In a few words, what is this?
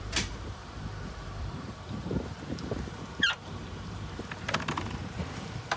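boat gate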